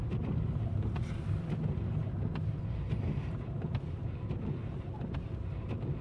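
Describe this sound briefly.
Car driving on a snow-covered road, heard from inside the cabin: a steady low rumble of engine and tyres with a faint engine hum.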